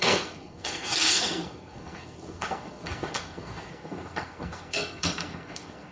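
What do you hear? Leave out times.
A metal slotted serving spoon clattering and clinking against a crock-pot's ceramic insert and a ceramic bowl as chicken drumsticks are lifted out and served.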